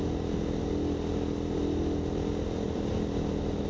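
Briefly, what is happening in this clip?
Suzuki motorcycle engine running at a steady cruise, its pitch holding level, with wind rushing over the action camera's microphone.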